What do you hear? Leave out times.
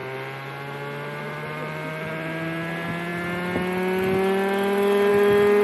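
Hirobo Shuttle radio-controlled helicopter's glow-fuel engine and rotor spooling up.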